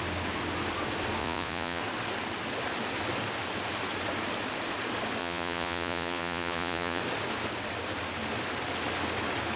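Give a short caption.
River water rushing steadily over rocks in a small cascade of white water, a loud, even rush with no letup.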